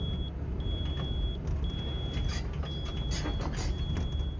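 Tracked logging machine's engine and hydraulics running heard from inside the cab, a steady heavy rumble. A high beep repeats about once a second throughout, and a few short scrapes or cracks come in the middle.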